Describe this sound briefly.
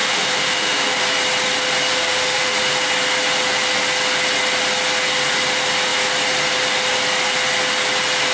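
Canister vacuum cleaner running steadily: an even rush of air with a constant whine from the motor.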